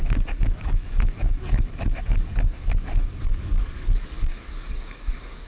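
Heavy wind buffeting the microphone over the wash of surf, with crunching footsteps on a pebbly beach through the first few seconds.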